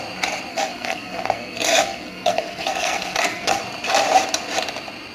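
Scissors cutting through a thin plastic bottle: a run of sharp, uneven snips, about two a second.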